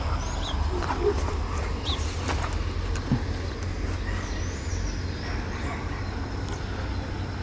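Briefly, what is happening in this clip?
Outdoor ambience with small birds chirping and a motor vehicle's engine running.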